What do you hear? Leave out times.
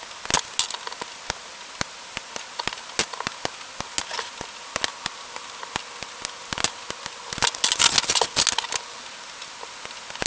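Hobby side-cutter nippers snipping plastic model-kit parts from their runners: scattered sharp clicks.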